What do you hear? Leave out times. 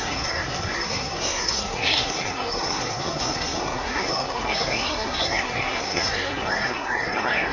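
Outdoor ambience of small birds chirping repeatedly over a steady background hiss.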